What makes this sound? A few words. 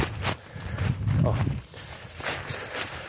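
footsteps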